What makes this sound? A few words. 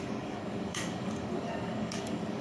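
wire connector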